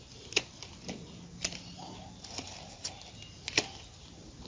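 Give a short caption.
Knife cutting through the dense, fibrous root ball of a bird's nest fern: irregular crunching and snapping clicks of roots and packed soil.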